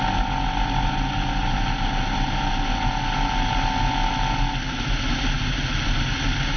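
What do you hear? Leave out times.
Polaris RZR side-by-side's engine running steadily while driving along a rough dirt track.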